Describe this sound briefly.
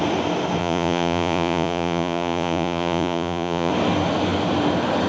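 Bluebird K7 hydroplane's Bristol Siddeley Orpheus jet engine running steadily on a static engine run: a loud, even rushing roar with a steady high turbine whine.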